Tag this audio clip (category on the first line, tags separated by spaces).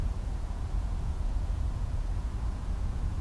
Soundscapes > Nature
soundscape raspberry-pi meadow field-recording alice-holt-forest nature phenological-recording natural-soundscape